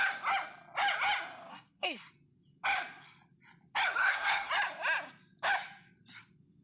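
Miniature schnauzer barking at a lawnmower in quick runs of sharp barks, with a short falling yelp about two seconds in, over a steady low hum.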